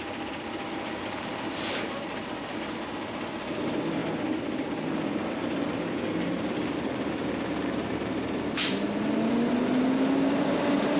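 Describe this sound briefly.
Diesel truck engine idling, the 2021 Peterbilt 579's Paccar MX13, growing steadily louder, with a few short hisses of air along the way.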